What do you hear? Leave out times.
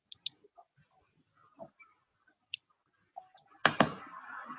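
Scattered light clicks of a computer mouse and keyboard.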